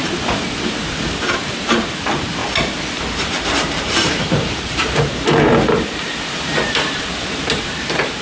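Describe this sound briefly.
Small scattered clicks and taps of pop rivets and metal parts being handled and pushed into a bilge pump mount bracket.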